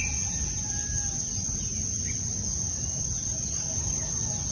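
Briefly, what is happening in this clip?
Early-morning outdoor ambience: a steady high-pitched insect chorus, with scattered short bird chirps and calls over it.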